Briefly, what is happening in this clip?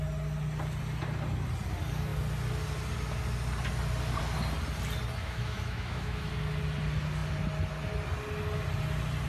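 Hitachi Zaxis 210 excavator's diesel engine running steadily, a low drone with a faint higher whine coming and going a few times.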